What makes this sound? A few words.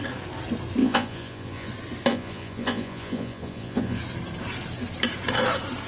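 stirring pot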